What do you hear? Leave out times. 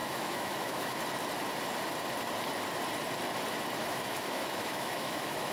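Heavy rain pouring down in a steady, unbroken hiss on leaves and ground, with runoff streaming off a roof edge.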